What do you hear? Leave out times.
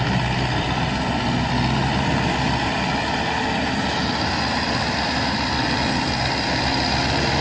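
Case IH 80 tractor's diesel engine running steadily under load while it pulls a plough through the soil.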